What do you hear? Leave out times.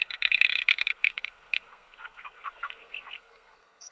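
Garganey drakes calling: repeated bursts of rapid, dry crackling calls.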